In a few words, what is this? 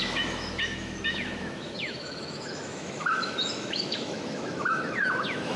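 ocean surf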